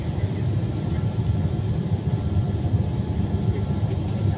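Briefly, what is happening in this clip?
Cabin noise of a Boeing 787-8 Dreamliner climbing after takeoff: a steady low rumble of engines and rushing air that eases off gradually.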